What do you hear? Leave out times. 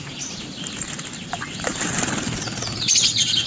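Great tits bathing in a shallow pond, fluttering their wings in the water in bouts of splashing.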